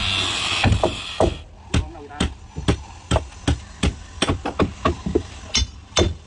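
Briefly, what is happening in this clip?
Hammer blows on the wooden timbers of a fishing boat's hold and cabin being knocked apart.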